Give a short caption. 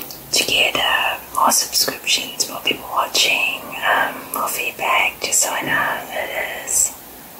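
A woman whispering close to a microphone, in short phrases with pauses and a few small clicks in between.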